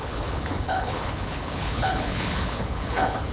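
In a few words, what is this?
patient monitor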